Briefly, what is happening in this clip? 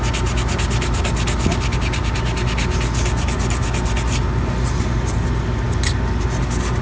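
Fine 600-grit sandpaper rubbed by hand over the bite area of a hard rubber mouthpiece, a faint, steady sanding, smoothing the edge between the repair material and the original rubber. A steady low hum sits underneath.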